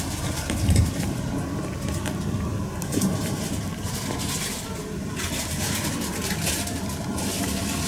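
Intermittent scratchy rustling with a few light knocks close to the microphone, as two cats move about and brush past at close range.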